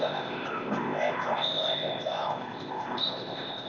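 Referee whistles blowing three long blasts in a busy wrestling hall: one at the start, one about halfway and one near the end. Underneath is a din of voices, with short squeaks from wrestling shoes on the mats.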